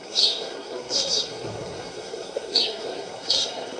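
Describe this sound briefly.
Wild birds chirping.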